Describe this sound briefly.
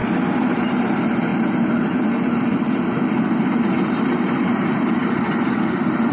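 Vishal 435 combine harvester running steadily while it cuts wheat: a continuous, even machine drone.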